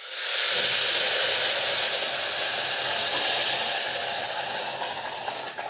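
Boiling water poured into a pressure cooker onto hot, freshly fried rice, hissing and sizzling loudly as it turns to steam. The hiss swells up within about a second, holds, and slowly dies away near the end.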